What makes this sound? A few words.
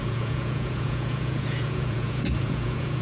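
glass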